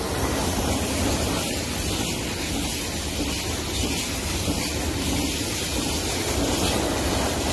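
KTX-Sancheon high-speed electric train passing close by, a steady rush of wheel and air noise. It builds in the first half-second and falls away near the end.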